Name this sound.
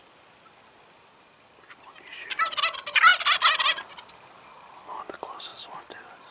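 turkey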